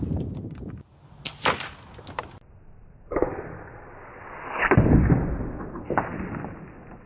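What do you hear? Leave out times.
A series of sharp cracks and knocks: shots from a .22 Kral Armour bullpup PCP air rifle and pellets striking plastic toy figures.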